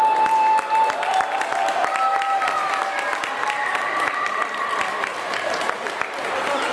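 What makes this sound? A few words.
applause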